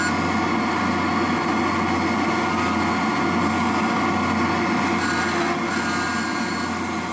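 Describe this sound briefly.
Mini wood lathe running with a steady motor hum while a hand-held tool scrapes and cuts a spinning ebonite rod, turning it down to diameter; the cut gives short high-pitched squeals now and then.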